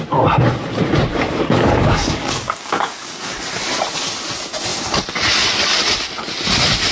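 Wrapped parts being unpacked from a parcel by hand: rustling and crinkling of packing wrap, with scattered small knocks and clicks of parts being handled. The crinkling is busiest a little after halfway.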